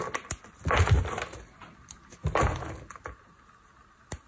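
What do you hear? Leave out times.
Hands crushing and crumbling dry chunks of lavender, baby and tar soap, a dense crunchy crackle.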